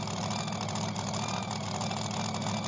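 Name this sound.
truck engine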